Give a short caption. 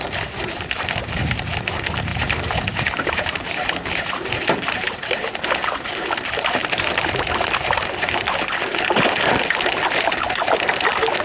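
Water trickling and lapping against a small boat, a quiet stream of many small, irregular drips and splashes.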